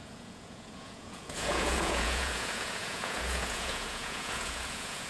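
Cut white button mushrooms dropped into a hot stainless steel skillet with a little water and no oil, setting off a sizzle that starts suddenly about one and a half seconds in and then goes on steadily, slowly fading.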